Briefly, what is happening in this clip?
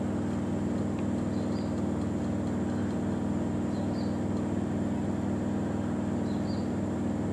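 A steady low motor hum, even in level throughout.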